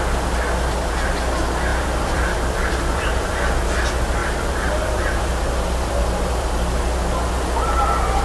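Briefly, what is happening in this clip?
Steady low hum and background hiss, with faint short animal calls repeating in the background.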